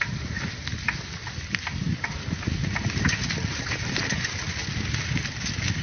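Schwinn bicycle's tyres rolling along a dirt trail covered in dry fallen leaves and twigs, with scattered crackles over a steady low rumble.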